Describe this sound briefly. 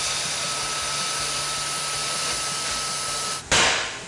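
Miller Spectrum 625 X-TREME plasma cutter cutting through the rusted steel end of a lawn roller, a loud steady hiss of the air-plasma arc. A faint tone rises slowly under the hiss.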